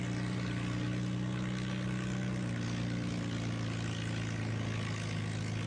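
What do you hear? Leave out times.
Antique tractor engine pulling a weight sled.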